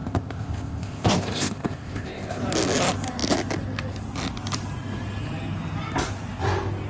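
Zipper on a DJI Mic 2 fabric carrying pouch being pulled open in several quick rasping strokes, the longest a little past the middle, followed by lighter rustling as the pouch is spread open.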